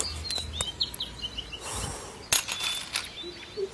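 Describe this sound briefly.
Birds chirping and calling.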